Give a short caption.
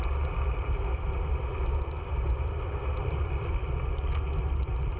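Steady wind rush and tyre noise from a single-speed bike rolling downhill, buffeting a bike-mounted GoPro's microphone.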